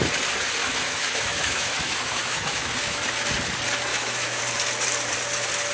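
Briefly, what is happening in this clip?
Water pouring from two wall-mounted spouts and splashing into a plunge pool: a steady splashing.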